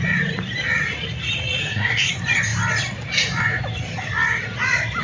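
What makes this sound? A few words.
francolin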